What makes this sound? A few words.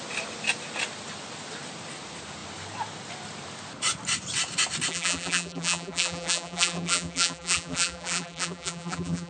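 knife scraping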